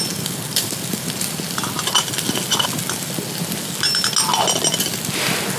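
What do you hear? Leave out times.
Bacon sizzling in a wire grill over a wood campfire.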